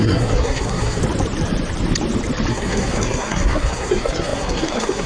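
Flowing river water over riffles, with wind rumbling on the microphone. A single faint click about one and a half seconds in.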